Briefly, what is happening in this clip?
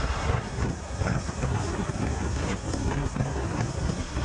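Single-engine propeller jump plane running on the ground, a steady engine and propeller drone.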